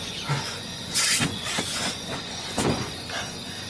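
A man grunting and breathing hard as he struggles on the ground, with one sharp knock about three seconds in; faint crickets underneath.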